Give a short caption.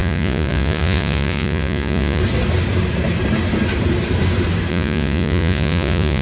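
Loaded coal hopper cars of a freight train rolling past.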